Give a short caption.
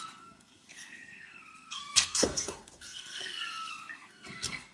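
A group of kittens meowing together, many high overlapping cries one after another, with a few sharp knocks.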